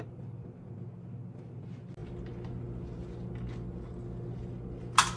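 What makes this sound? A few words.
popcorn kernels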